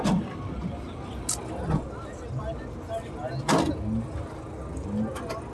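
Busy outdoor car-market ambience: distant voices and a low steady rumble of vehicles, with three sharp knocks or bumps, the loudest a little under three and a half seconds in.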